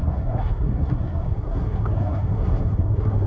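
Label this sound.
minibus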